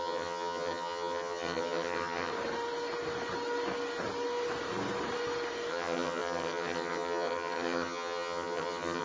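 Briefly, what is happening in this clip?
Electric hand mixer running steadily, its beaters churning thick cake batter, with a constant motor whine.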